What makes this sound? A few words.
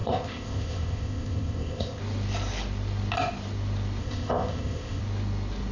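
cocktail shaker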